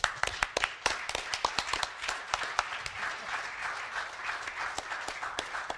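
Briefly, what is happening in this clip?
Audience applauding at the close of a talk: scattered claps that quickly thicken into steady clapping.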